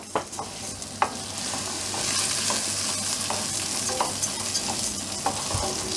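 Parboiled rice and chopped garlic sizzling in olive oil in a stainless steel pan while being stirred with a wooden spoon. The spoon scrapes and knocks lightly against the pan. The sizzle grows stronger about two seconds in.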